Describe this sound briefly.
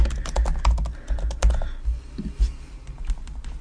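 Typing on a computer keyboard.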